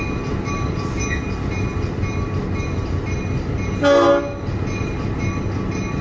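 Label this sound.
locomotive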